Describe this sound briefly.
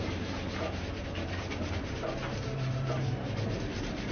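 Toothbrush scrubbing toothpaste over an oxidized plastic headlight lens in rapid back-and-forth strokes, a continuous bristly rubbing that polishes off the yellow haze. A low steady hum sits underneath.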